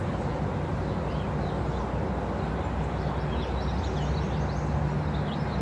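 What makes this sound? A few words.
outdoor ambience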